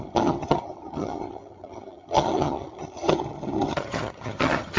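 Riderless scooter tumbling and sliding down a steep, stony slope: a string of irregular crashes and scrapes as its plastic body panels and metal frame hit rocks and gravel.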